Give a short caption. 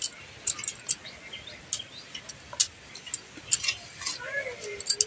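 Fried onions (beresta) being sprinkled by hand over a layer of rice in the pot: faint, scattered light clicks and crackles throughout. A few faint chirps and wavering calls sound in the background.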